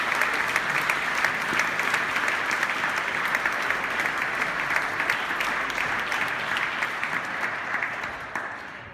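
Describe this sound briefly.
Audience applauding.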